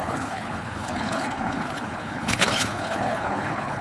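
Steady hum of road traffic. About two and a half seconds in comes a short, loud clatter as a manual wheelchair tips over with its rider onto the asphalt.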